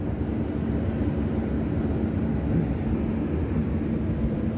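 Fan running steadily: an even airy whir with a constant low hum underneath, blowing to keep the room cool.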